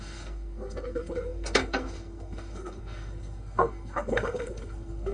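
Galley work sounds: scattered clinks and knocks of pots and utensils and a brief splash of water, over a steady low hum.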